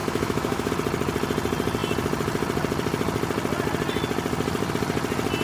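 An engine idling close by, with a steady rapid throb that keeps an even pace throughout.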